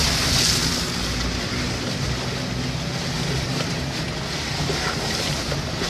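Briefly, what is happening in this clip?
A vehicle's engine running with its tyres driving through shallow floodwater, heard from inside the cabin. Water spray hisses up in louder surges several times.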